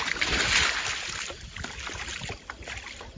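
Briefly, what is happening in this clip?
Water splashing and sloshing around a small paddle boat in two swells, with scattered sharp knocks.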